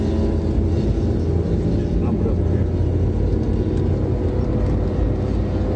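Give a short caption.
Car cabin noise while driving on a smooth asphalt highway.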